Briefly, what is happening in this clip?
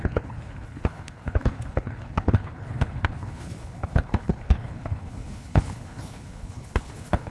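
Aerial firework shells bursting in rapid, irregular succession.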